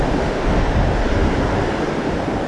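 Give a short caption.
Ocean surf washing in steadily, with wind buffeting the microphone in gusts.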